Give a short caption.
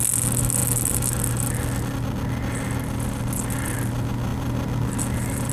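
A kitten batting a small yellow toy ball around on a fabric couch.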